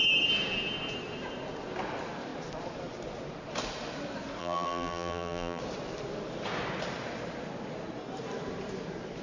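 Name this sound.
whistle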